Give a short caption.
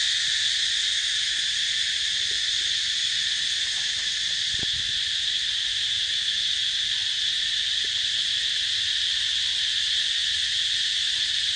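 A chorus of insects making a steady high-pitched drone, with a few faint ticks.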